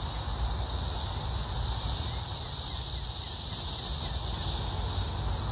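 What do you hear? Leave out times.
Chorus of Brood X periodical cicadas in the trees.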